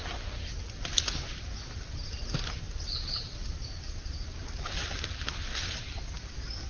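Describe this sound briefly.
Nylon webbing tree straps and hammock fabric being handled and pulled around tree trunks.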